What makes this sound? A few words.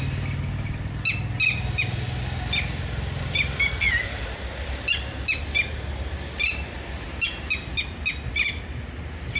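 lapwing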